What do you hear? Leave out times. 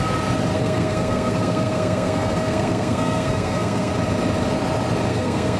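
Bell helicopter's engine and rotor running steadily in flight, heard from inside the cabin: a loud, even drone with a steady high whine over it.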